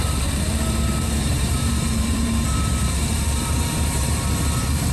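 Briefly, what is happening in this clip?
Heavy diesel engines of a dump truck and a bulldozer running steadily.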